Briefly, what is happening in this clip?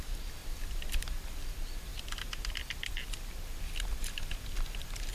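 Dry leaves and twigs crackling and rustling in short scattered clicks as a hand gathers tinder on the forest floor.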